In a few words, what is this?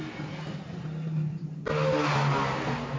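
vehicle engine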